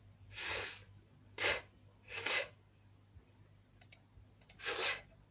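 A woman's voice sounding out the voiceless consonant sounds of a phonics blend: a hissed 's' and short, breathy 't' sounds, each said on its own with pauses between. The first hiss is the longest.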